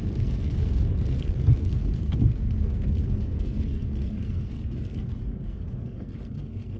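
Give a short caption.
Inside a car driving in the rain: steady low road and engine rumble with rain spattering on the car and scattered sharp taps.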